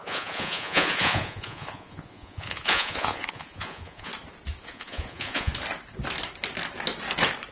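Plastic treat pouch crinkling and rustling in irregular bursts as a puppy carries it off in his mouth and chews at it.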